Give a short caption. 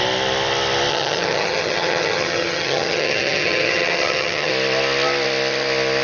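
Pneumatic carving hammer buzzing as its chisel cuts rosette detail into Indiana limestone. The pitch dips and rises as the tool is worked, with a few brief pauses.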